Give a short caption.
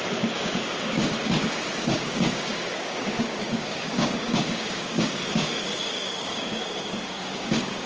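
Ten-coach Class 444 electric multiple unit running past along the platform, its wheels clacking over the rail joints in quick pairs of knocks as each bogie passes.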